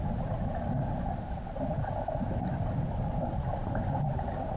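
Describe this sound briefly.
Underwater ambience picked up by a submerged camera: a steady, muffled noise with low rumbling and scattered faint clicks.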